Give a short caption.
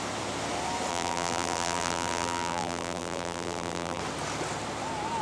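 Ocean surf washing and breaking in the shallows, a steady rushing hiss.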